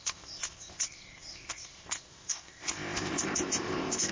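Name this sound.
toy excavator motor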